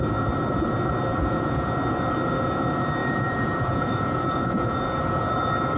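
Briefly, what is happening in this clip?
Jet engines of a Boeing 787-8 heard from inside the cabin while the airliner taxis: a steady whine over a running engine rush.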